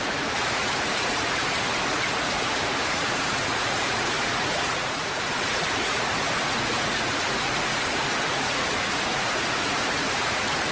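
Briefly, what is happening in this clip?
Steady rush of running water, like a fountain or small waterfall splashing.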